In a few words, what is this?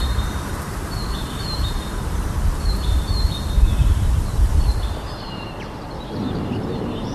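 birds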